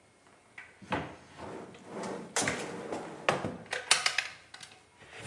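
Wooden cabinet drawers being slid open and shut, with scraping and several sharp knocks and clicks, a quick cluster of clicks coming near the end.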